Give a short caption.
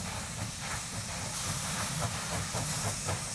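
Steam locomotive pulling away with a train of empty wagons, its exhaust beating in a quick, even rhythm over a constant hiss of steam.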